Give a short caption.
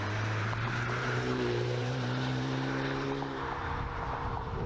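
Exhaust note of a 6th-gen Camaro's LTG 2.0-litre turbocharged four-cylinder through an MRT Version 2 stainless cat-back exhaust, the car driving toward and past. The engine note holds steady.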